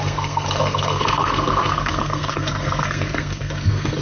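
Water poured from an electric kettle into a mug with a tea bag, a faint steady stream whose pitch rises a little as the mug fills.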